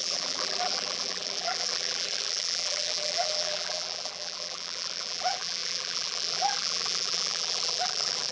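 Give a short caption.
Motorcycles riding one after another through a shallow ford: the hiss and splash of spray rises and falls as each bike crosses, with engine noise low underneath.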